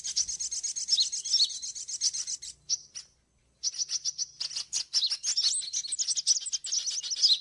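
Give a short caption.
Sunbirds calling.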